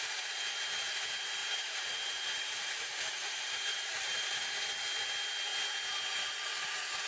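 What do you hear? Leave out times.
CNC router spindle running with a steady high whine while cutting plastic leveling-foot discs at a slow, light feed.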